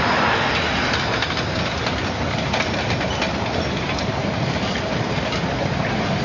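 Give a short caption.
Narrow-gauge steam train running past on curving track, its cars' wheels clattering over the rail joints. A thin high wheel squeal sets in during the later part.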